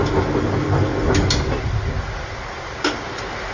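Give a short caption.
Huwa Deluxe 65 washing machine on its wash cycle.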